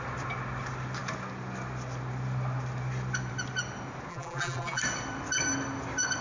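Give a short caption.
Brake caliper piston rewind tool being turned on a 2008 Ford Taurus rear caliper, screwing the piston back into its bore. It gives short metallic clicks and clinks in small bunches, some ringing briefly, over a steady low hum.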